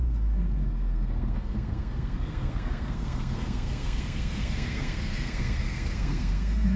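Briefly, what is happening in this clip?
Car engine idling, heard from inside the cabin as a steady low rumble.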